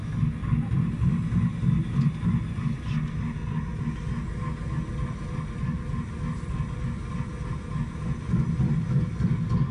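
KP-700 rib-chopping machine running and slicing sausage: a steady low mechanical noise.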